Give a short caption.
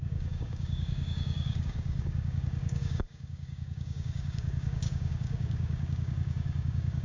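ATV (quad) engine running at a steady idle, with a thin high whine coming and going.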